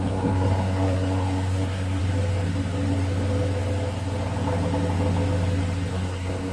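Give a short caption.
Electric stand fan's motor humming steadily at a low pitch.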